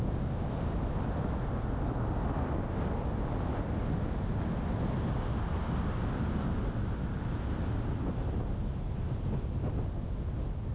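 Steady road noise from a moving car: an even, low rumble of tyres and wind rush with no distinct tones, the higher hiss thinning a little in the last few seconds.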